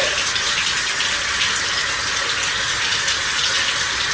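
Tap water running steadily into a sink, with splashing as a face is rinsed by hand.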